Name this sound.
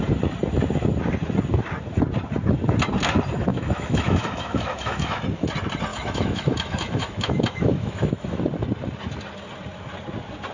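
excavator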